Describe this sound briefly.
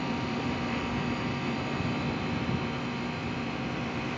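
Air conditioner outdoor unit running steadily: the compressor's hum under the condenser fan's noise, while the system is being charged with refrigerant.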